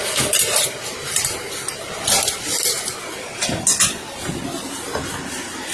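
Clothes hangers with metal hooks clicking and scraping along a clothes rail as shirts are pushed aside: several sharp clicks in the first four seconds, then only faint handling of the fabric.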